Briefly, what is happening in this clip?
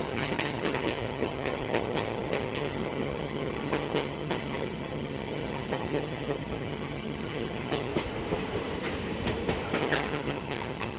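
Indian Railways ICF passenger coach running along the track, its wheels clattering in an irregular clickety-clack of sharp clicks over a steady rumble.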